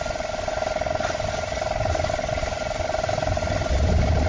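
Compressed-air spray gun hissing as primer is sprayed onto a steel truck body, over a steady motor hum. A low rumble rises about three and a half seconds in.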